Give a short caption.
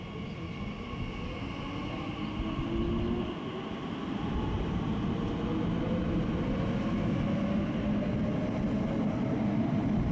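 Elizabeth line Class 345 Aventra electric train pulling away and accelerating, its traction motors giving a whine in several tones that climbs steadily in pitch over the rumble of wheels on rail.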